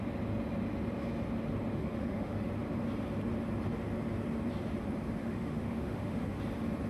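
Floating jet aerator running: a steady motor hum with a low droning tone over the even rush of churned, aerated water.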